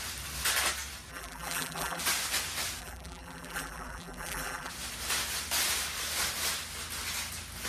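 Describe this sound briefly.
Plastic packaging rustling and crinkling in irregular bursts as a rubber bumper filler is pulled out of its bag and handled, with a low rumble underneath.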